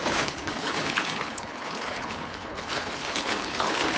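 White H&M plastic mailing bag crinkling and rustling as it is pulled open by hand, with many small crackles throughout.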